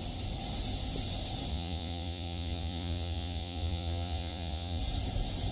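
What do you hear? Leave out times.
Steady hiss over a low rumble in an M7 commuter railcar's restroom as the toilet's flush cycle runs.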